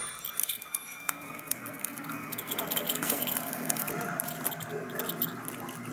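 A cat playing inside a fabric play tunnel: rustling of the tunnel material and scattered clicks and taps as it paws at a ribbon toy. A low steady hum sits underneath from about one and a half seconds in.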